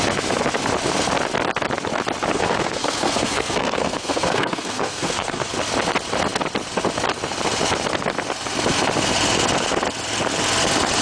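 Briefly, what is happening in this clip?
Harley-Davidson Fat Bob's V-twin engine running steadily at riding speed, with wind rushing over the microphone.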